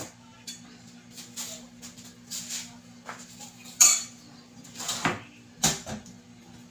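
Dishes and a spoon being handled on a kitchen counter: scattered clinks and knocks, the loudest about three and a half seconds in.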